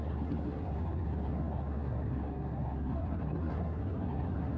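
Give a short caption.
Euro 3200 diesel-electric locomotive running steadily under way, heard from the cab: a constant engine drone.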